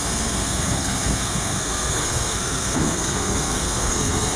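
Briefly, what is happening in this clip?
Steady hissing rush from a damaged Renault truck tractor with its front end torn apart and its engine still running.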